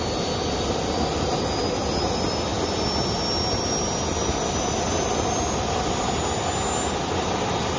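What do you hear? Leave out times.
Three small jet engines running together: a loud, steady jet roar with a high turbine whine that climbs slowly in pitch as the engines wind up in speed toward full throttle.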